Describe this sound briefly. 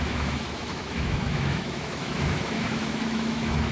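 Cabin noise of a vehicle driving on a wet road in the rain: the engine running under a steady rush of tyres on wet tarmac.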